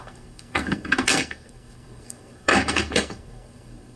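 Plastic makeup tubes and pencils clicking and clattering against one another and a clear plastic organizer tray in a drawer as they are handled and set down, in three short bursts of clatter.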